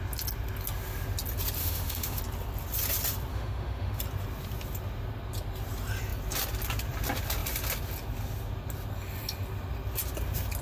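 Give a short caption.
Fast-food paper wrappers and packaging crinkling and clicking now and then as they are handled inside a car, over a steady low rumble.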